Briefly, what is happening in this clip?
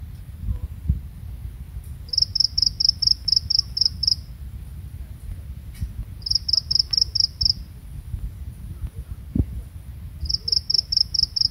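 A grass insect chirping.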